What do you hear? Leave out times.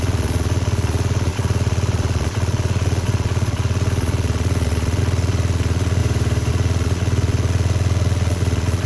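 Honda XR100R's air-cooled single-cylinder four-stroke engine idling steadily at an even, unchanging speed.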